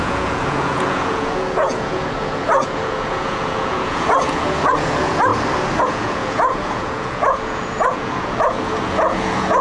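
A dog barking in a steady run of short, high yips, about two a second, starting about one and a half seconds in, over steady background noise.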